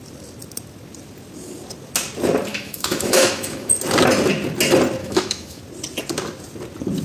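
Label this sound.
metal parts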